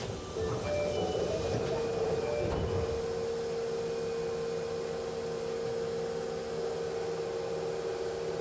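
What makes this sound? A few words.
subway train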